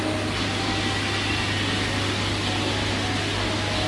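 Aquarium air pump running: a steady low hum with an even hiss behind it.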